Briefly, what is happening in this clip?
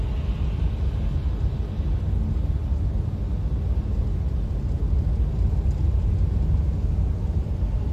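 Car interior noise.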